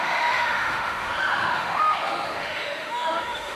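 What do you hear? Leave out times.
Sounds of a basketball game on a gym's hardwood court: the ball bouncing, shoes squeaking and players' and spectators' voices echoing in the hall.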